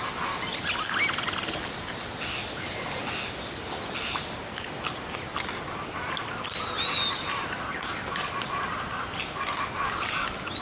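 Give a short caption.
Wild outdoor ambience: birds chirping and calling on and off over a steady high-pitched insect drone. Scattered sharp clicks and snaps stand out.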